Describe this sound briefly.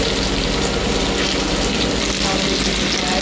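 Breaded coral trout pieces shallow-frying in hot oil in a pan: a steady sizzle with fine crackling, over a steady low hum.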